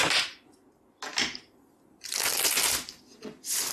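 A deck of tarot cards shuffled by hand, four short bursts of riffling with brief pauses between, the longest about halfway through.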